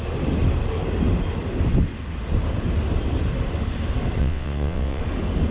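Double-stack intermodal container freight train rolling past, a steady rumble of wheels on rail, mixed with gusting wind buffeting the microphone.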